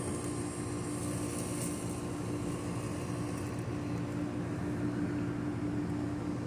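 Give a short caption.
Steady machine hum at a constant pitch.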